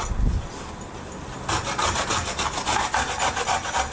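Cauliflower being grated on a stainless-steel box grater: a quick run of rasping strokes, with a dull bump near the start and a lull about a second in before the strokes pick up again.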